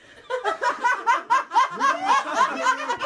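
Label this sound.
laughter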